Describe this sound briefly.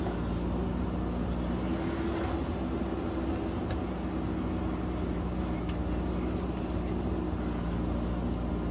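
JCB backhoe loader's diesel engine running steadily under load as the machine works loose rock, with a few faint clanks.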